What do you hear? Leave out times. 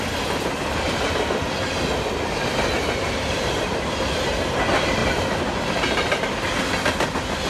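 Coal train's steel hopper cars rolling steadily past at close range: a continuous loud rumble of wheels on rail, with faint wavering high wheel squeal over it.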